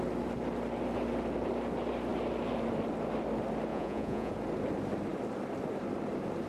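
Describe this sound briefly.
Motorboat engine of a coaching launch running steadily while pacing a single scull, over a rush of wind and water.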